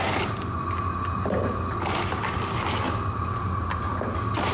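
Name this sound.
plastic bag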